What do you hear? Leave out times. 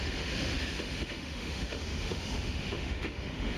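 A locomotive-hauled Corail Intercités passenger train approaches and passes close by.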